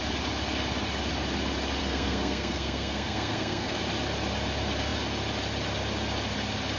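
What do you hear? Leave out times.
A wood chipper's engine running steadily at a constant pitch.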